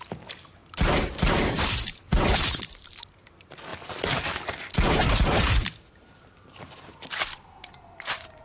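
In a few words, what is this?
gunfire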